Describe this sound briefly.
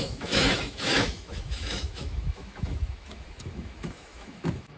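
Concrete blocks scraped and knocked as they are worked into place on the top course of a block wall.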